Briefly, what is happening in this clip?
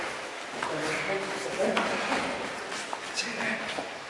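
Indistinct voices in a large, echoing gym hall.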